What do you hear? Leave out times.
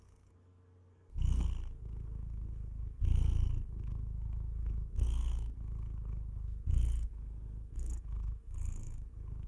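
A sleeping calico cat purring.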